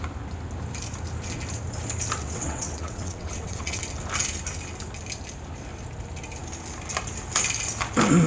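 Bare copper ground wires being handled and joined together in a plastic electrical switch box: faint, scattered small clicks and scrapes over a steady low hum.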